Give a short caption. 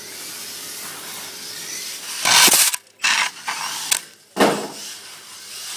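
Small electric radio-controlled buggies running on a carpet track, their motors whining, with about six loud, sharp noises as cars come close to the microphone or strike it.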